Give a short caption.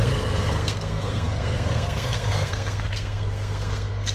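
Toyota Hilux 4x4 engine labouring up a muddy rutted slope, its revs rising and falling in surges several times. The tyres spin and churn through the mud.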